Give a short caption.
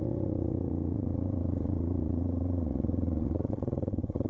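Suzuki DR350's single-cylinder four-stroke engine running under way. Its pitch rises and falls several times as the throttle is opened and closed.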